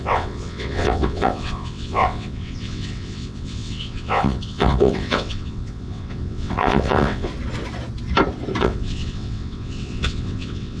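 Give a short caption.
Scattered clicks and knocks, a dozen or so short separate hits, as a replacement tailgate check is handled and fitted into the Jeep Wrangler JKU tailgate's mounting opening.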